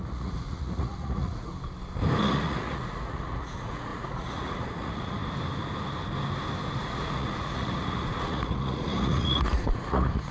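A dive boat's engine running steadily under way, with water rushing past the hull and wind buffeting the microphone in gusts. A few sharp knocks come near the end.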